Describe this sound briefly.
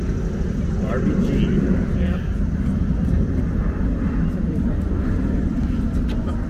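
Indistinct voices of people talking as they walk, too faint to make out, over a steady low rumble.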